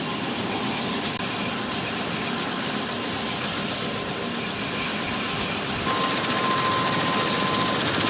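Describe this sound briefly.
V-22 Osprey tiltrotor's engines and rotors running steadily: a steady rushing noise with a thin, constant whistle-like tone.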